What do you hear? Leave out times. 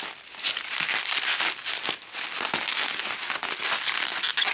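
Plastic bubble wrap crinkling and rustling in irregular crackles as it is pulled and unrolled by hand from long lightsaber blades.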